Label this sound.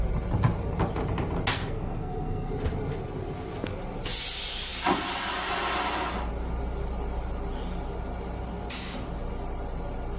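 toilet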